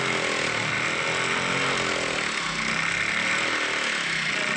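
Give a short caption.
Bench grinder motor running with a rubber shock-absorber bushing held against its grinding wheel to trim it down. The steady hum wavers up and down in pitch again and again over a grinding hiss.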